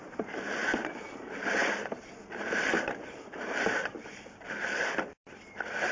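Drain inspection camera's push rod being fed by hand into a 100 mm earthenware drain: a scraping swell about once a second, with sharp clicks between strokes.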